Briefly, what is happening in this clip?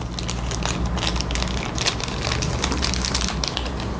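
Clear plastic packaging crinkling and crackling steadily as a camera battery is unwrapped by hand.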